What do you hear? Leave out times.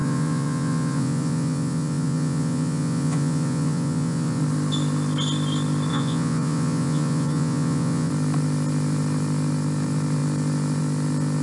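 Steady electrical hum with a ladder of overtones on an old home-video tape's sound track, unchanged through the scene changes, with a few faint clicks.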